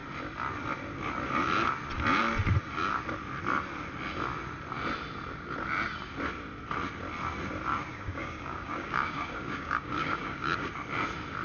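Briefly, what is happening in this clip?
A line of motocross bikes revving at the starting gate, engines blipping up and down in quick, overlapping bursts over a steady din.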